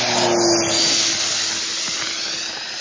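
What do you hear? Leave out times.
Electric motor and propeller of an STM Turbo Beaver foam RC plane in flight.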